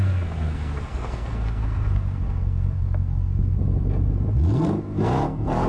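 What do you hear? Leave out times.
Audi allroad 4.2 V8 engine and its twin exhausts with the cutoff valves open, running deep and loud.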